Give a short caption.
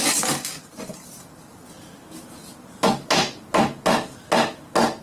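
Japanese-style pull saw cutting wood by hand, trimming dovetail joints: two runs of quick, rapid strokes.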